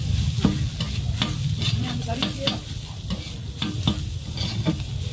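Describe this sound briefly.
Two metal spatulas chopping and scraping minced meat and diced onion on a hot flat griddle.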